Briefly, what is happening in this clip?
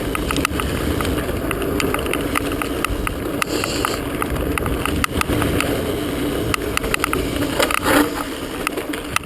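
Mountain bike descending a dirt singletrack at speed: a steady rumble of tyres and wind, with constant irregular rattling clicks from the chest-mounted camera banging on its mount.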